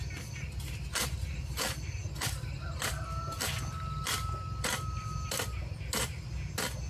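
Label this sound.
hoe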